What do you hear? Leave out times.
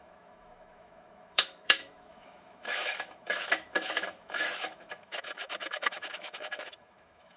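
Socket ratchet working the rusted nuts on a turbocharger's exhaust outlet flange: short bursts of ratchet clicking and metal scraping.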